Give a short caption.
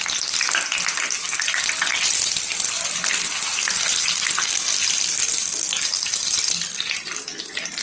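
Batter-coated green chillies (mirchi bajji) deep-frying in hot oil: a steady, dense sizzle full of fine crackles.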